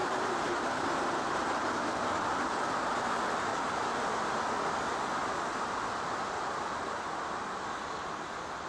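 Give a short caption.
Rubber-tyred Montreal Metro train pulling into the station and braking.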